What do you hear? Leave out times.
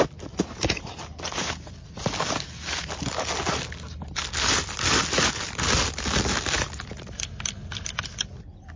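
Cardboard boxes and plastic wrapping being handled and torn open.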